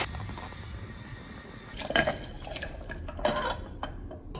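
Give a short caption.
Scattered light clinks and taps of glassware and dishes being handled, with faint liquid sounds.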